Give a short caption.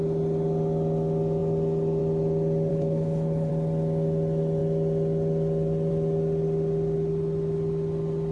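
Steady drone of a Cessna 340A's twin turbocharged Continental six-cylinder engines and propellers in level flight, heard inside the cabin: a strong low hum with several steady tones above it, some fading in and out.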